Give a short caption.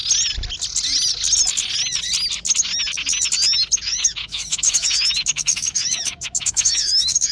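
Bird-lure (pikat) track for small wild birds.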